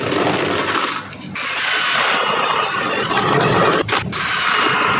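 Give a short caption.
Mailtank 32V cordless brushed-motor drill running under load, a 25 mm spade bit boring through a wooden board.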